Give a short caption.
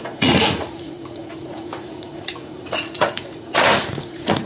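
Hands rubbing an oily spice marinade into a whole raw chicken on a metal baking tray: soft wet handling noises and small clicks.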